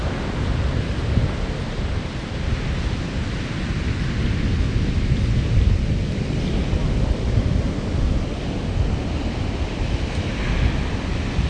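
Wind buffeting the microphone over a steady wash of ocean surf, a continuous rushing noise with low, fluttering gusts.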